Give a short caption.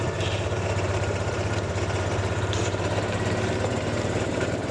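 Kawasaki Mule utility vehicle's engine running steadily with a low hum, a few faint clicks over it.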